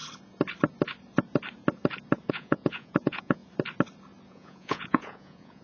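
Camera mount clicking as the camera is turned by hand: a quick, even run of about five clicks a second for three to four seconds, then two more clicks about five seconds in.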